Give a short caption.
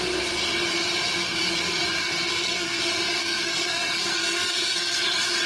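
Liquid nitrogen being filled through a hose into a dewar: a steady hissing rush as it boils off into vapour, over a constant machine hum with a steady tone.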